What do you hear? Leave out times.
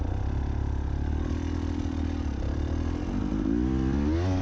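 Enduro motorcycle engine running as the bike is ridden off-road.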